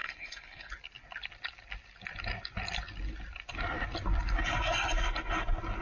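Wheeled suitcases handled on packed snow. Scattered small clicks and scrapes come first; about three and a half seconds in, a louder scraping rumble lasts about two seconds.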